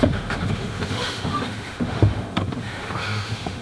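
Car cabin noise: a steady low rumble with rustling and scattered light clicks as the people in the seats move.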